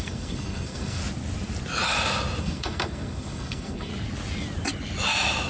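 Wind rumbling on the microphone aboard a small fishing boat, with two short breathy hisses and a few sharp clicks, the loudest about four and a half seconds in.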